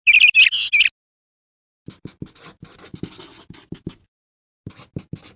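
A brief burst of warbling, bird-like chirps about half a second in, the loudest sound. It is followed by a marker pen scratching across a writing surface in quick short strokes as letters are written, with a pause between two runs of strokes.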